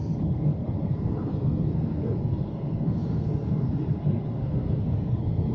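Jet airliner cabin noise while taxiing: a steady low rumble of the engines and airframe heard from inside the cabin.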